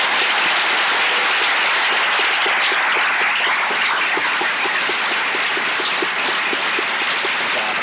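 An audience applauding steadily: dense, even clapping.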